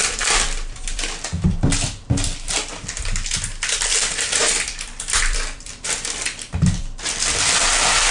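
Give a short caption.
Stacks of trading cards being handled and sorted by hand: repeated rustling and sliding of cards against each other, with a few soft knocks of the stacks on the table.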